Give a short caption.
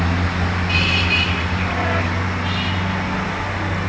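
Diesel locomotive approaching with its engine running as a steady low drone.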